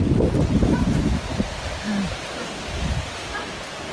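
Wind rumbling on the microphone and rustling movement through dune grass for the first second and a half, then a steady wash of lake surf. A neighbouring dog barks faintly in the distance about two seconds in.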